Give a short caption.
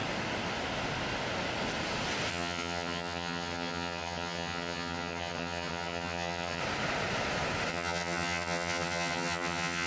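Rough sea and wind: a steady rushing noise of surf and wind.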